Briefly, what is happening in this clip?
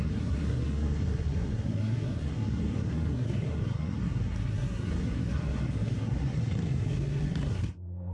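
Riding a bicycle through city traffic.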